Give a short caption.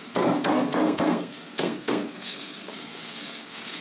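Meat mallet pounding raw chicken breast fillets through a plastic bag on a plastic cutting board: quick runs of blows with short pauses between them.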